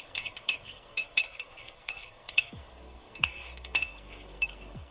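Chicken pieces frying in masala in a pot, sizzling steadily, as yogurt is scraped in from a ceramic ramekin, with a spoon clinking sharply many times against the bowl and pot.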